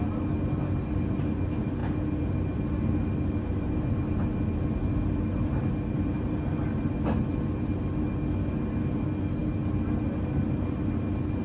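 Steady low drone of cabin noise inside an ATR 72-600 turboprop airliner, with a constant hum tone running through it. Two faint clicks, about one and a half and seven seconds in.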